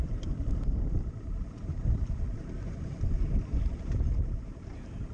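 Low, uneven rumble of bass boats' outboard motors idling close together, mixed with wind buffeting the microphone.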